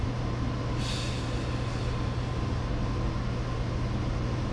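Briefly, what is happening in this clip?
Steady rumble and rush of a passenger train running at speed, heard from inside the coach, with a constant low hum, while freight cars pass close alongside on the next track.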